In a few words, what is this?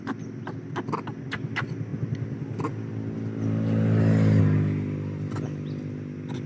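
engine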